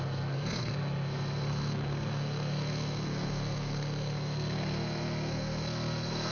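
Drag-race Suzuki Satria FU motorcycle engine running loud and held at steady revs, with a brief blip about half a second in.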